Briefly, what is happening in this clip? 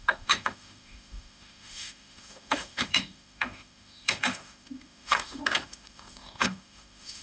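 Irregular metal clicks and clinks of a homemade T-handle socket wrench fitting onto and turning the bolts of a sickle-bar mower's hold-down clips.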